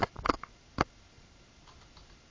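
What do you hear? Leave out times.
Typing on a computer keyboard.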